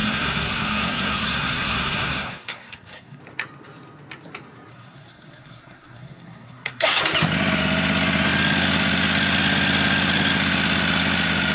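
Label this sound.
motorcycle engine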